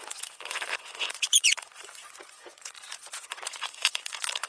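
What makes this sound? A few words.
paper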